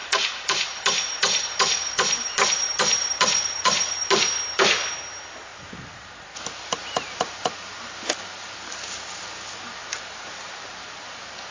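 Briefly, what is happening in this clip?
Hammer driving a nail into the wooden rails of a pole fence.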